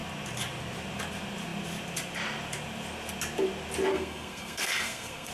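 Hands working the plastic case of a Synology DS1522+ NAS to open it: soft rubbing and small clicks, then a few sharper clicks and knocks in the second half.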